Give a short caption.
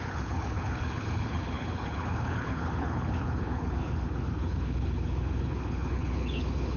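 Road traffic: motorcycles and cars passing close by.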